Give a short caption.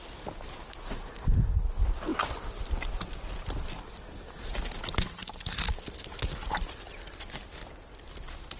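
Footsteps crunching through dry stubble and brittle brush, with twigs snapping and crackling.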